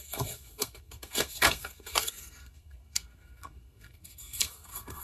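Sticky note peeled off its pad and pressed onto paper: a run of faint, short rustles and light taps.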